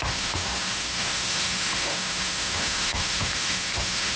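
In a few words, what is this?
frying rice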